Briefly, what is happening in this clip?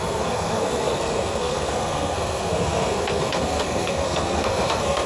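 Stir-frying in a wok over a high gas flame: a steady roar of burner and sizzle, with about ten sharp clinks of a metal ladle against the wok.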